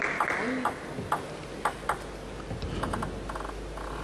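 A table tennis ball bouncing: a few light, sharp clicks at uneven intervals in the first two seconds, then fainter ticks, over low arena murmur.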